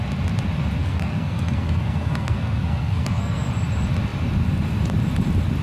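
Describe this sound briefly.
ST44 (M62) locomotive's 14D40 two-stroke V12 diesel running as the train pulls away, a steady low rumble with occasional faint clicks.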